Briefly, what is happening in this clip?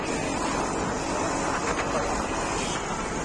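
Wind buffeting the microphone and road noise while riding an Aprilia Storm scooter, its engine running beneath the rush.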